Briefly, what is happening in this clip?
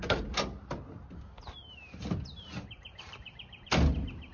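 Gear being handled at a work vehicle: a run of knocks and clatter.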